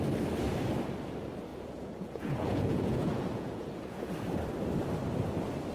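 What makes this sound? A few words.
wind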